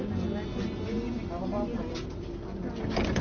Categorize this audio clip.
Soundscapes > Urban